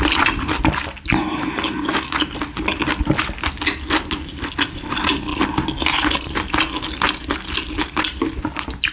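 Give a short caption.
Close-miked eating of noodles in spicy broth: wet chewing with many small clicks and smacks.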